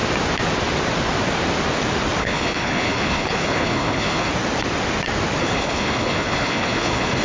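A steady, even rushing hiss, with a few sharp clicks scattered through it.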